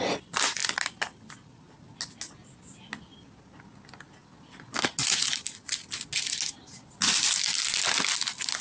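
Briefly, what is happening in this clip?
Plastic and foil instant-noodle packets and seasoning sachets crinkling as they are handled and torn.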